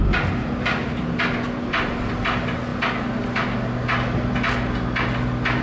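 A diesel engine of a vessel in the shipyard runs with a steady low hum. Over it come sharp, evenly spaced knocks, about two a second.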